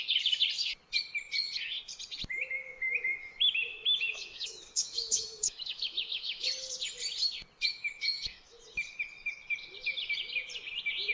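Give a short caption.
Birds chirping and trilling in dense, overlapping high-pitched phrases with hardly a pause.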